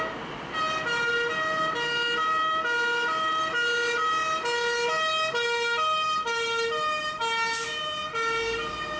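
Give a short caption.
Fire engine's siren alternating between two pitches as the appliance leaves the station.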